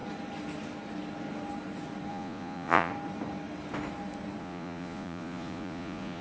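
Mullion milling machine for window profiles running with a steady electric hum, with a sharp clack about three seconds in and a fainter one about a second later.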